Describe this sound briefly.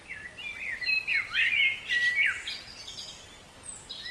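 Birds chirping and calling in busy, overlapping bursts of short high notes, with a couple of brief lulls.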